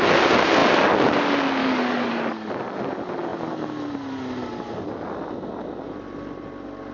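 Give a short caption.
Suzuki GSX-R600 sportbike's inline-four engine running steadily under way.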